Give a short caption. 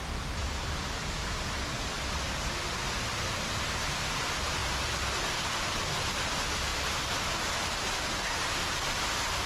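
Steady rush of water from indoor spa pool cascades, growing gradually louder.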